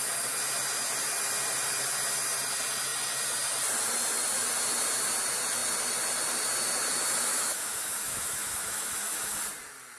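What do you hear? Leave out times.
Dyson cordless stick vacuums (V15 Detect, V10 Animal and others) run one after another on boost mode, each a steady high motor whine over rushing airflow as it drives an air-powered turbo brush, with a low hum beneath.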